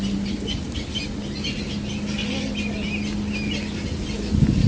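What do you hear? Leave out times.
Kitten chewing and crunching its food close up.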